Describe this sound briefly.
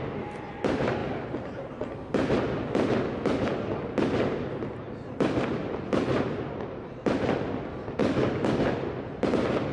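Fireworks display.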